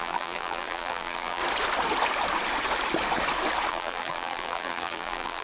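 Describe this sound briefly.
Shallow rocky stream running over stones, a steady rush of water. There are a few faint knocks and splashes as stones are shifted in the stream bed.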